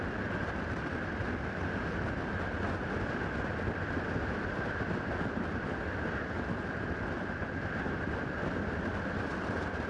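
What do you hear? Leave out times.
CFR passenger coach running fast on the rails: a steady rolling roar of wheels on track, with a constant high-pitched ring over it.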